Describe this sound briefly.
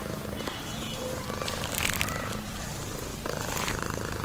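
Domestic cat purring steadily.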